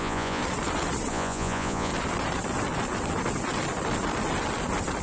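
Steady wind rushing over the microphone, mixed with the running noise of a moving passenger train, heard from the open window of the coach.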